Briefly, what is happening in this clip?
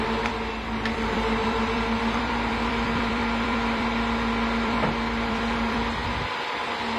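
The MAN knuckle boom truck runs its engine at steady raised revs to power the Palfinger crane's hydraulics, making a constant, even-pitched drone. A few faint clicks or knocks from the crane and grapple saw work sound over it.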